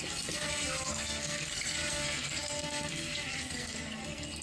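Water from a kitchen tap running steadily into the sink as freshly washed bean sprouts are rinsed and drained.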